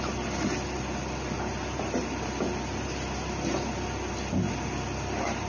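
Barnacles being scraped off a sailing yacht's fouled keel with a long-handled metal scraper. It makes short, sharp scrapes and knocks at irregular intervals, about one a second, over a steady hiss.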